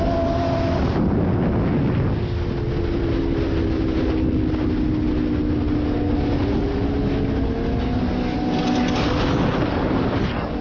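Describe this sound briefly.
Suzuki GSX-R sport bike engine running at speed, its pitch rising and falling with the throttle, under heavy wind and road rush.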